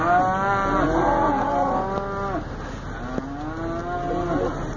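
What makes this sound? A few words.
cattle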